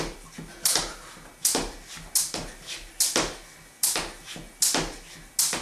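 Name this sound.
jump rope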